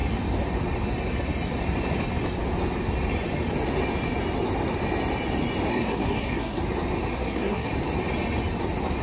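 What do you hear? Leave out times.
Passenger coaches of an Indian Railways express train passing close at speed: a steady rumble and rattle of wheels on rail.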